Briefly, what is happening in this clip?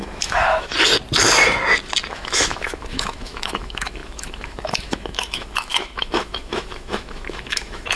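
Close-miked chewing and mouth sounds of someone eating glazed braised eel, a dense run of small wet clicks.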